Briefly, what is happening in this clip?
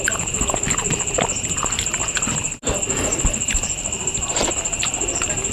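Fingers mashing and mixing rice on a banana leaf, with many small wet clicks and taps.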